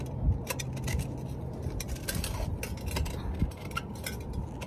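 Handling noise from a phone resting on a lap: scattered small clicks and a few light knocks as it shifts with her movements.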